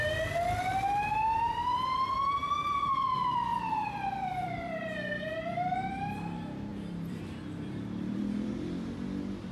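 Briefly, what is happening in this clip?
Emergency vehicle siren wailing.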